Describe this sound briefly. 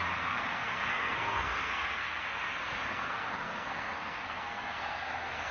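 General Electric GE90 turbofan engines of a Boeing 777-300ER running as the airliner rolls along the runway.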